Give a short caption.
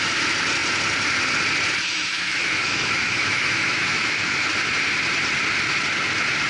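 Racing kart engine running on track under a steady rush of wind noise on the onboard microphone. The engine pitch drifts up and down with speed, and the engine dips briefly a few times.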